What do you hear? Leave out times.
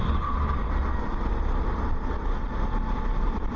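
Racing kart engine at speed, heard from on board with a heavy low rumble underneath.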